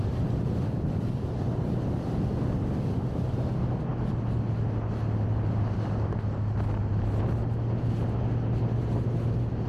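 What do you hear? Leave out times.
A motorboat engine runs with a steady low hum under wind on the microphone and rushing water.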